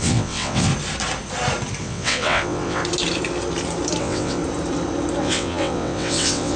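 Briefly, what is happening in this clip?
A few scattered knocks and clatters of kitchen handling come first.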